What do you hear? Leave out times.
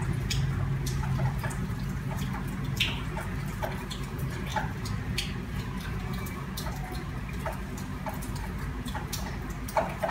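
Light, scattered clicks and ticks of a crochet hook working stitches in yarn, over a low steady hum.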